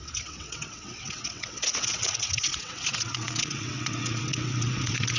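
A plastic snack packet being crinkled and handled close up, giving dense sharp crackles. About two-thirds of the way in a steady low hum comes in under it.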